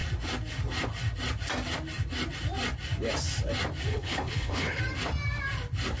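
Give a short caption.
Hand saw cutting through wood in quick, even back-and-forth strokes.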